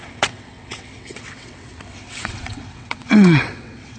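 A few light clicks and taps of handling and movement, then, a little over three seconds in, a short grunt from a man's voice that falls in pitch.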